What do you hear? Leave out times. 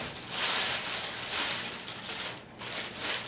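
Dense crackling and fizzing from an egg soaking in a glass of vinegar: carbon dioxide bubbles popping as the acetic acid dissolves the calcium carbonate shell.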